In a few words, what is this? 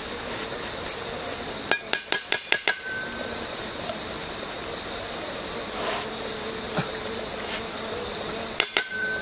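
insects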